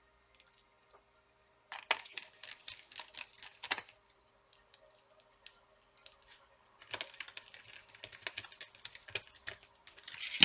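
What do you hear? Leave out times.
Small screwdriver fastening a laptop battery's screws into the chassis.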